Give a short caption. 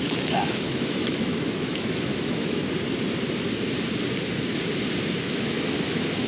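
Steady roar of ocean surf breaking on a beach, a continuous low rushing noise with no break.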